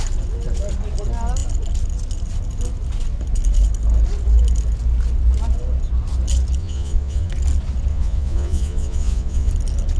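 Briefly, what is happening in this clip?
Metal medals on ribbons clinking and jangling together as they are handled, in many light metallic clicks, over a steady low rumble.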